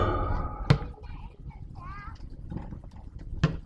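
A basketball striking hard twice, about a second in and again near the end, as boys shoot at an outdoor hoop, with children's shouts and short calls between.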